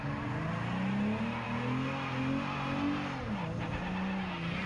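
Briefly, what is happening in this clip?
Muscle car doing a burnout, its engine revving up and falling back again and again while the rear tyres spin and squeal on the pavement.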